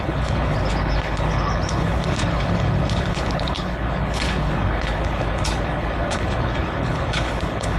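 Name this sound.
knocking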